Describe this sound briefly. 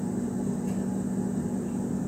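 Steady low background hum.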